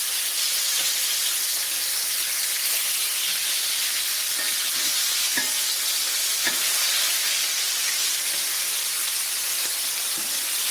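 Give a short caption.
Catfish pieces in corn flour frying in hot lard in a cast iron skillet: a steady sizzle, with a few light clicks of metal tongs as the pieces are turned over.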